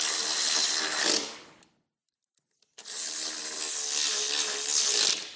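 Compact cordless screwdriver run in two bursts of about two seconds each, with a short pause between, its motor whirring steadily.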